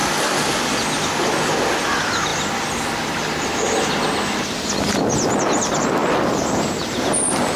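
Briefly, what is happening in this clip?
Ikarus bus diesel engine running as the bus manoeuvres and drives off, with a few short air hisses.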